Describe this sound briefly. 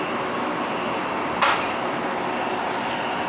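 A sandwich-shop toaster oven door opened and shut.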